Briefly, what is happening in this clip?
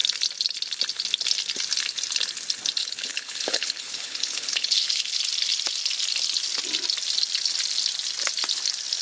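Green chillies and onion sizzling steadily in oil in an aluminium pan over a wood fire, with scattered clicks and knocks of a metal slotted spoon stirring against the pan.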